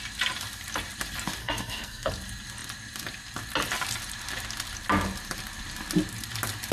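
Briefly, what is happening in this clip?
Food sizzling in a frying pan while a utensil stirs it.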